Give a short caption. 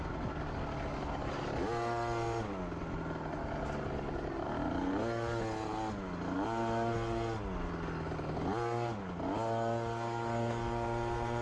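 Youth dirt bike engine revving up and down again and again as the throttle is worked on the trail.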